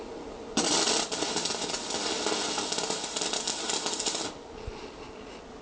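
Stick (covered-electrode) arc welding on steel plate: the arc is struck about half a second in, crackles steadily for under four seconds, then stops.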